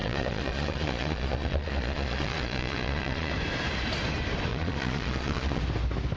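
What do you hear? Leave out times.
Freight train's tank cars and boxcars rolling past, a steady rumble and rattle of steel wheels on the rails.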